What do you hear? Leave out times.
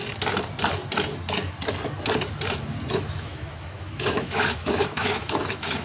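Hand-milking a cow: jets of milk squirting into a plastic bucket in a quick, even rhythm of short splashing strokes.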